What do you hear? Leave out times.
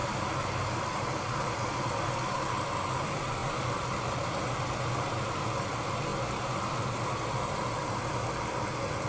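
A kitchen faucet's spray is running into a stainless steel sink that is filling with soapy water, making a steady rushing hiss.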